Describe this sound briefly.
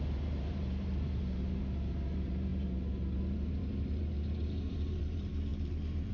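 Diesel engine of an International manure tank truck running steadily as it drives past while spreading manure.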